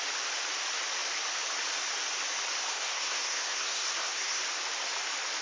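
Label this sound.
stream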